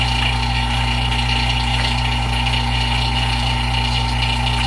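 Electric AC vacuum pump running with a steady hum, pulling the car's air-conditioning system down to vacuum.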